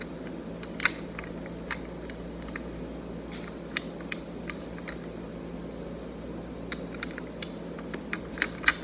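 Small, sharp metal clicks and taps, scattered and irregular, as the charging handle is fitted back into the breech bolt of a Remington 11-48 shotgun, over steady background noise.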